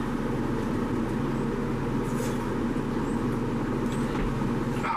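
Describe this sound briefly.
A steady low mechanical hum throughout.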